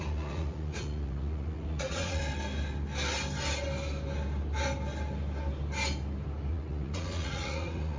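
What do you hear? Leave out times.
Metal spatula scraping against a cast iron tawa in a run of irregular rasping strokes, working under a dosa to loosen it from the pan.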